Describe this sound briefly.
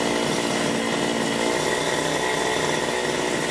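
Small bike engine running under test. It holds a steady high speed.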